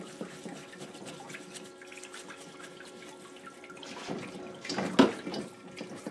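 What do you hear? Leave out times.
Cleaning fluid splashing from a small battery-powered pump's hose onto a greasy lawn-mower engine block in a parts washer, with a brush scrubbing and scraping the metal.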